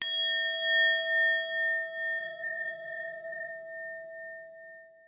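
A singing bowl struck once and left to ring, a low tone with higher overtones, one of them wavering, slowly fading away.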